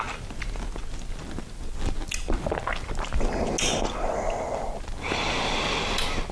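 Small wet mouth smacks and clicks of a person working a sip of whisky around the mouth, tasting it on the palate, with a breath out partway through and a short hummed "mm" near the end.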